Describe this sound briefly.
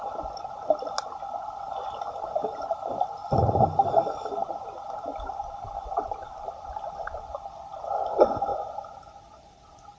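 Water gurgling and bubbling at the camera over a steady hum, with scattered short clicks.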